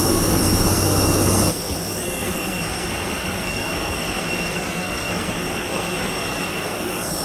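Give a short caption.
Steady whine and hum of an airliner on the ground, its jet engines or auxiliary power unit running while passengers board, with several thin high tones over the noise.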